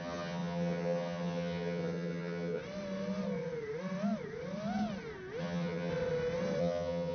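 5-inch FPV quadcopter's brushless motors and propellers whining, recorded by the camera on board. The pitch holds steady for a few seconds, then swoops up and down several times in the middle as the throttle is worked.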